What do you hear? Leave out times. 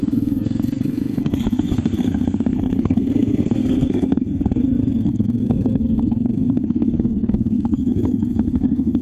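Off-road trail motorcycle engine running steadily under way on a rough dirt track, with rattling and clatter from the bike over the ruts.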